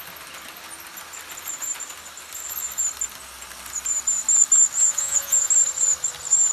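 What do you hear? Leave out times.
Model passenger train, a diesel locomotive with bilevel coaches, running past on the layout track: a rolling rumble with a thin high squeal over it that grows louder as the train passes.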